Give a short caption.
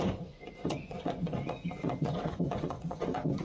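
Hand screwdriver driving a screw into a wall plug through the back of a kitchen base cabinet.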